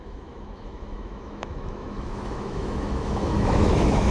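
Chiltern Railways diesel multiple-unit train approaching and coming alongside the platform, growing steadily louder. A steady low engine hum sits under the rising rush of its wheels on the rails.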